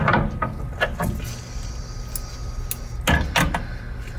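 Metal dissecting instruments clicking and knocking as they are handled and set down on a plastic cutting board: a sharp knock at the start, a few more in the first second and a couple more about three and a half seconds in.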